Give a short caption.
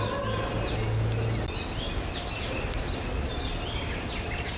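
Outdoor ambience with many birds chirping and calling in short high notes.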